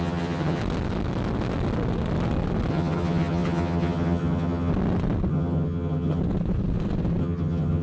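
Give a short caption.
Ariane 5 ES rocket in its climb, its two solid rocket boosters and Vulcain main engine firing at full thrust: a loud, steady rocket noise, heaviest in the low end.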